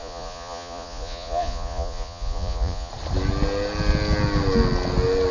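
A single long moo from cattle, lasting about two and a half seconds, starting a little past the middle and holding a fairly even pitch before dropping off at the end. Underneath runs a low sloshing of hooves and a wooden plough working through flooded paddy mud.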